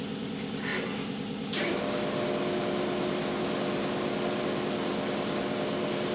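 AMMCO brake lathe running with a steady mechanical hum. About two seconds in, after a faint click, it gets louder and a steady whine joins, as the lathe is switched up to run.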